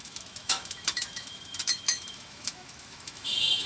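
A metal spatula clinks and taps against dosa griddles and steel pans in a string of sharp, irregular clicks over steady street noise. A high steady tone comes in near the end.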